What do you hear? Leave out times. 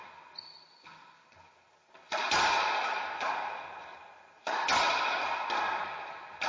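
Racquetball rally: sharp pops of racquets striking the ball and the ball hitting the court walls, each ringing out in the enclosed court's echo.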